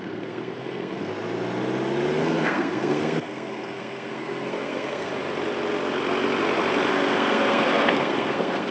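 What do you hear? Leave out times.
Volkswagen Passat Alltrack driving slowly over grass tracks, its engine running at low speed, with the sound changing abruptly a few times between takes. The engine pitch climbs as it speeds up.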